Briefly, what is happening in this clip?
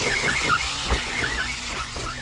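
Axial Ryft RBX10 1/10-scale electric RC rock bouncer with a Castle Copperhead 10 brushless motor, driving over rough ground.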